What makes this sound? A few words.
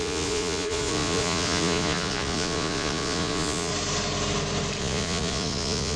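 excavator brush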